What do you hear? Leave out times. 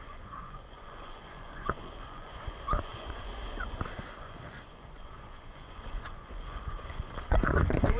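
Kiteboard riding through choppy sea.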